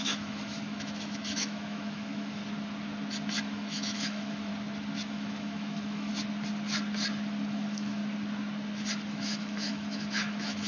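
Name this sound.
pencil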